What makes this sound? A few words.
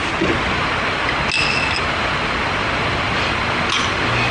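pushrods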